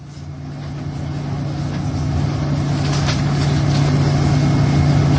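683 series electric train standing at the platform with a steady low hum that swells up from the start, followed by a short burst of hiss near the end.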